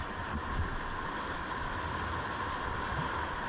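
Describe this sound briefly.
River rapids rushing steadily, with wind buffeting the microphone in uneven low gusts.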